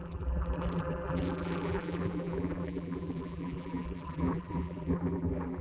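Jet engines of an Airbus A330-200 airliner as it touches down and rolls out along the runway. Their roar swells about a second in and fades off after about five seconds, with wind buffeting the microphone underneath.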